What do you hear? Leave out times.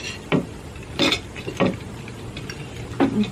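Cutlery and tableware clinking against plates and glasses at a dinner table: about eight light, irregular clinks over a low steady hum.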